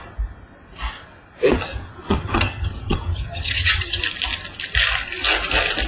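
Trading cards and sleeves handled on a table with a few sharp taps, then a foil card-pack wrapper crinkling and tearing open for the last two and a half seconds or so.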